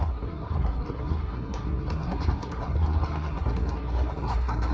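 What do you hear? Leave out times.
Steady low rumble with a faint hum, and scattered light clicks and knocks of a circuit board and hand tools being handled on a workbench.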